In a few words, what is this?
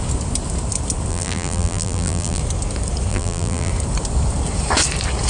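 campfire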